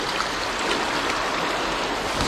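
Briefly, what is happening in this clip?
Steady wash of sea waves with wind noise on the microphone, and a few faint clicks.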